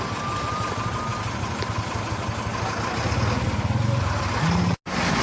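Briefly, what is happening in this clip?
A truck's engine running and its body rumbling as it drives along a rough dirt road, heard from the cab.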